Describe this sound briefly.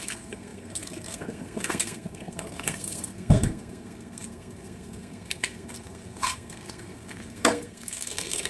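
Chopped waterleaf being washed by hand in a bowl of water in a stainless-steel sink: steady sloshing and splashing as handfuls are squeezed out into a plastic colander, washing off the leaves' slime.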